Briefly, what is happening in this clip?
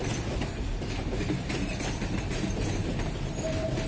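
Freight train hopper and gondola wagons rolling past at close range: a steady rumble of steel wheels on the rails with clickety-clack over the rail joints, and a few brief faint wheel squeals.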